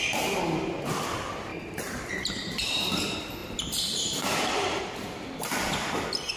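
Badminton doubles rally in a large hall: sharp racket-on-shuttlecock hits every second or so, with short high squeaks of court shoes on the floor, all echoing in the room.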